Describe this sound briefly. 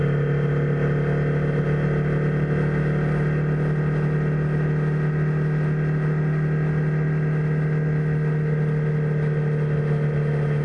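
Motorcycle engine running steadily at motorway cruising speed, a constant unchanging drone, as picked up by a Garmin VIRB Ultra 30 action camera's microphone mounted on the bike.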